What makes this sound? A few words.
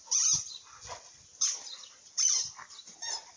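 squeaky toy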